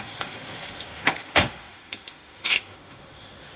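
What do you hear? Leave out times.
Car door being opened and shut: a few handle and latch clicks and knocks.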